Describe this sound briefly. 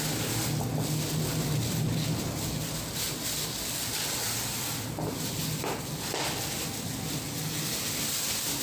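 Handling sounds of a plastic-gloved hand placing sliced strawberries on a cake: soft rustling of the plastic glove and plastic wrap, with a few light clicks and taps, over a low steady hum.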